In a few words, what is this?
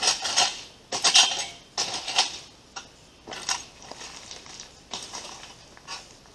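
rake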